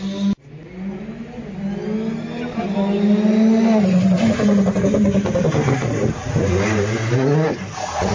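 Rally car engine revving hard as it approaches and threads a chicane, its pitch climbing and dropping again and again through gear changes and lifts off the throttle, loudest in the second half. The sound cuts off abruptly just under half a second in and builds back up from quiet.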